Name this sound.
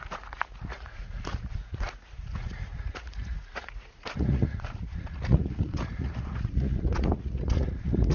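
footsteps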